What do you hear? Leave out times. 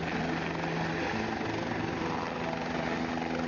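Light single-rotor helicopter lifting off and flying close by: a steady rotor and engine noise.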